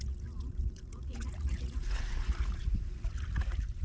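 Wind buffeting the microphone, with a steady faint hum underneath and a few light clicks. A brief rush of noise comes about two seconds in.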